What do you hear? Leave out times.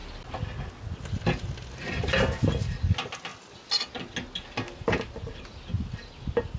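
Scattered metallic clinks and knocks of a wire grill basket and cooking utensils as grilled fish is handled.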